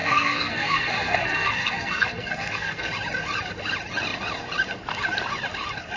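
Spinning reel cranked steadily, its gears whirring as line is wound in on a hooked fish.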